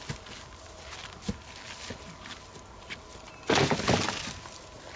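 A long dry dead branch dropped onto the ground, hitting with one loud crack about three and a half seconds in, followed by a short crackle of wood. Light footsteps and rustling in dry grass come before it.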